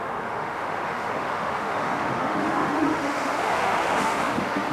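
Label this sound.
train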